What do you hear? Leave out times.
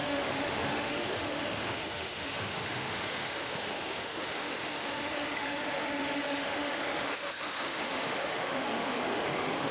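Double-stack intermodal well cars of a freight train rolling past at close range: steady loud wheel-on-rail noise with thin, steady squealing tones from the wheels.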